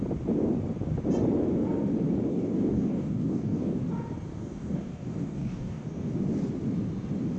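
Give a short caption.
Outdoor ambience picked up by a live rooftop camera: a continuous low rumble that swells and fades, with no distinct impacts.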